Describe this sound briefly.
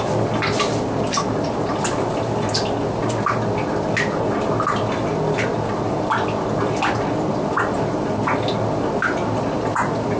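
Water dripping into a bathtub.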